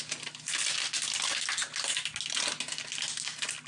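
Foil Pokémon booster pack wrapper crinkling as it is handled, a dense run of irregular crackles that thickens about half a second in.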